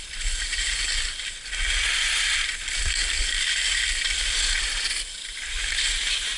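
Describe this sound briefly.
Skis scraping and hissing over hard-packed snow in a run of turns.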